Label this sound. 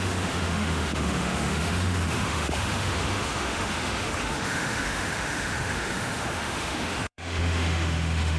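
rain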